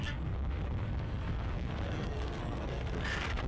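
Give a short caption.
Soyuz-2.1a rocket's first-stage RD-107A and RD-108A engines running at full thrust through lift-off and climb.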